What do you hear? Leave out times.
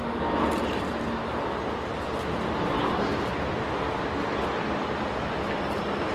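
Airbus A380-841's four Rolls-Royce Trent 900 turbofans at climb power just after takeoff: a steady jet roar.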